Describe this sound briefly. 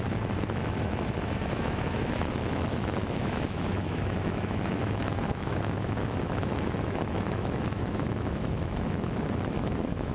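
DJI Phantom 2 quadcopter's four motors and propellers buzzing steadily in flight, picked up by its onboard camera, with wind rushing over the microphone.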